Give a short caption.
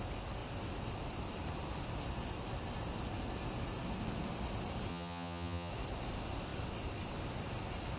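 A steady, high-pitched chorus of insects that never lets up, over low background noise.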